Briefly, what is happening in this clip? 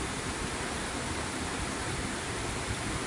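Steady rushing of running water, such as flow at a flight of canal locks.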